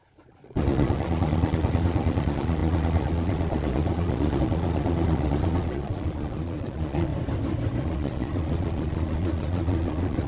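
Fishing boat's engine running steadily with the boat under way, water rushing along the hull beneath it; it comes in abruptly about a second in.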